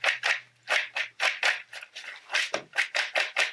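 Popcorn rattling and rustling in a large glass bowl shaken quickly by hand, several shakes a second with a couple of brief pauses, tossing the kernels to coat them with seasoning powder.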